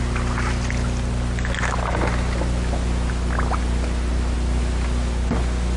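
Small bass splashing at the surface about one and a half seconds in as it is swung up on a flipping rod, over the steady low hum of the bass boat's electric trolling motor. A single sharp knock comes near the end.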